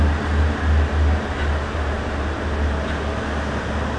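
Steady ride noise inside a moving gondola cable car cabin: a low rumble that swells and fades unevenly.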